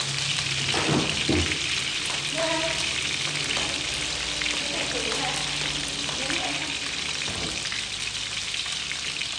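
Pork rib pieces sizzling steadily as they fry in oil in a frying pan. Two short knocks about a second in, from being stirred.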